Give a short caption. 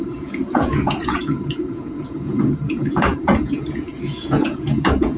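Liquid splashing and bubbling in a pot of beef and potato stew, with scattered small clicks throughout.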